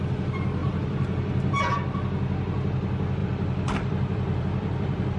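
A vehicle engine idling steadily, with a brief squeak about one and a half seconds in and a sharp click about three and a half seconds in.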